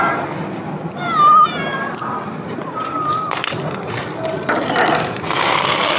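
Orange tabby cat meowing: one meow at the very start, another just under one and a half seconds in and a shorter one about two and a half seconds in. After that come a couple of clicks and a rustling scrape as a bowl of dry cat food is set down on the concrete.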